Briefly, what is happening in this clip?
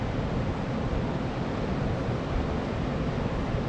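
Ocean surf breaking on a rocky cobble shore: a steady roaring wash of noise.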